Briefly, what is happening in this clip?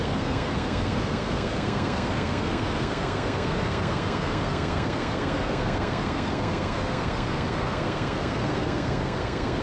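Waterfall pouring and splashing over boulders, a loud, steady rush of water.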